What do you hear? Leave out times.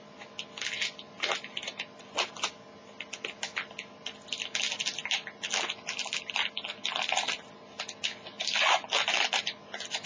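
Scissors cutting open a foil trading-card pack, with irregular crinkling and crackling of the wrapper as it is handled and torn open.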